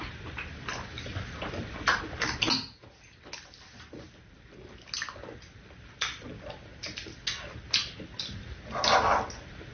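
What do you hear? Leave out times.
People eating with metal spoons: slurping soup, chewing with their mouths, and spoons clicking against bowls in a steady run of short sounds.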